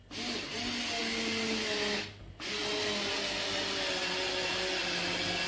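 Parkside PAS 4 B3 4-volt cordless screwdriver running under load as it drives a screw into soft wood, in two runs with a short stop about two seconds in.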